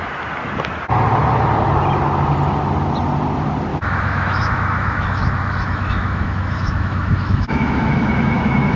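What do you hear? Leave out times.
Outdoor road traffic: passing and running car engines with steady hum, the background changing abruptly several times.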